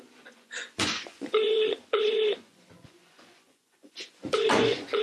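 UK ringback tone of an outgoing call from a mobile phone on loudspeaker: two double rings (ring-ring), about three seconds apart, with the call still unanswered. A single thump comes about half a second before the first ring.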